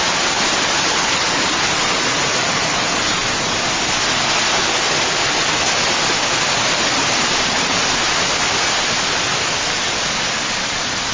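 Steady rushing hiss of outdoor ambience with no distinct events, easing slightly near the end.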